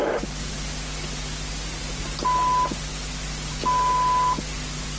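TTI TCB565 CB radio's receiver audio on the bench. The receiver hiss cuts off shortly after the start as the squelch closes. Then a steady 1 kHz test tone from the signal generator breaks through twice for about half a second, clicking on and off, and comes on again at the very end: the squelch opening and shutting right at its threshold on the minimum setting.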